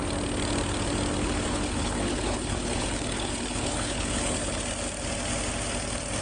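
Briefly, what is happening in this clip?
Belt-driven wheat thresher running steadily while threshing, its drum and blower going together with the engine that drives it in one constant, unchanging machine noise.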